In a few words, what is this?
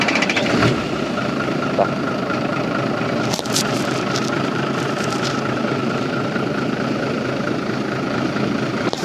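truck engine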